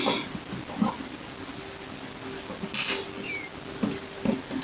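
Mostly near silence with a few faint small ticks and one sharp metallic click a little over two and a half seconds in: a brass pin-tumbler lock cylinder being gutted by hand, its pins coming out.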